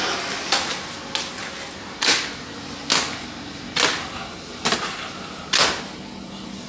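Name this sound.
footsteps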